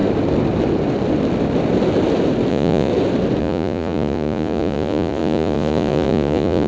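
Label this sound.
wind noise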